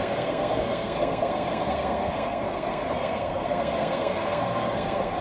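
Handheld gas torch burning with a steady rushing hiss as it heats an iron pipe fitting for soldering.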